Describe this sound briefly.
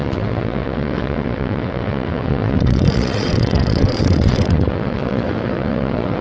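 Outdoor ambience: wind rumbling on the microphone in gusts over a steady low engine hum.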